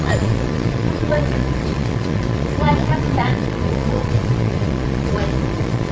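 A steady low hum fills the room throughout, with faint, indistinct voices over it, clearest about halfway through.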